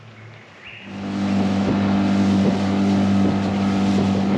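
Outboard motor of an aluminium tinny running at speed, a steady hum over the rush of water from the wake. It starts abruptly about a second in.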